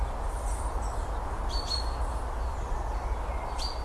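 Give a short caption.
Outdoor woodland ambience: small birds chirping and calling on and off over a steady low rumble of wind.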